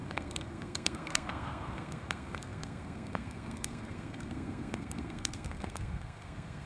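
Wood campfire crackling, with irregular sharp pops and snaps over a low steady rumble.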